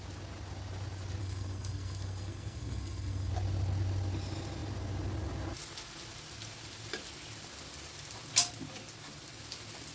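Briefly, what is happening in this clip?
Raw mango pieces boiling hard in a frothing liquid in a frying pan, a steady bubbling and sizzling.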